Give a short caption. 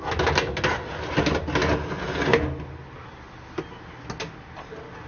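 Metal square loaf pans knocking and scraping as they are set by hand onto an oven's wire rack.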